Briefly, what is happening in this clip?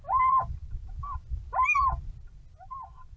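Little owls calling.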